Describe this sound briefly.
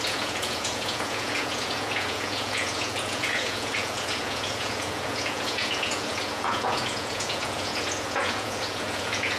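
Fritters shallow-frying in hot oil in a frying pan.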